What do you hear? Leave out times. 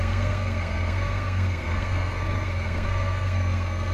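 John Deere tractor's diesel engine idling steadily.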